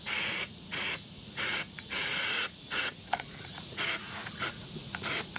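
Undercoating being sprayed onto a car's inner fender well in short hissing bursts, repeated about every half second and growing shorter and fainter in the second half.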